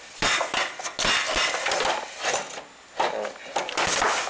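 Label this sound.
inspection camera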